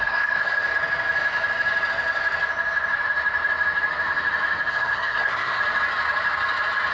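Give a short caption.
HO-scale Atlas ALCO RS-1 model diesel locomotive running slowly: a steady high-pitched whine at constant pitch over an even hiss.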